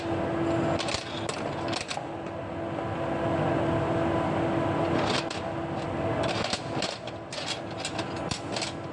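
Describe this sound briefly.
Steady mechanical hum of workshop machinery.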